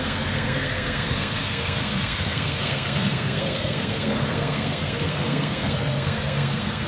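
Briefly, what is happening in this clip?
Tourist train running along its route: a loud, steady rushing hiss over a low engine hum.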